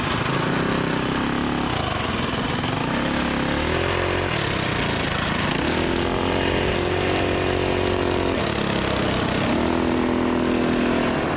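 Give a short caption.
Small single-cylinder minibike engines running under way, their pitch rising and falling again and again as the throttle is opened and eased off.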